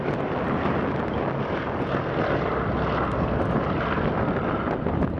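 Boeing B-17G Flying Fortress's four Wright R-1820 Cyclone radial engines and propellers at takeoff power as the bomber climbs out just after liftoff: a steady propeller-engine drone.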